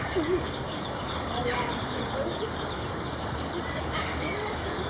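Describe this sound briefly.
Ducklings peeping.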